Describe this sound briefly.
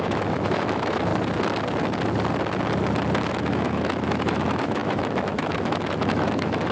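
Wind rushing over a phone's microphone on a moving motorcycle.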